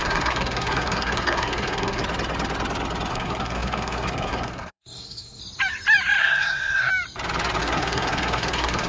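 A steady mechanical running noise, like a small tractor engine or motor, cuts off abruptly about four and a half seconds in. A rooster crows in its place, one long call that rises and then holds, and the running noise comes back just as abruptly after the crow.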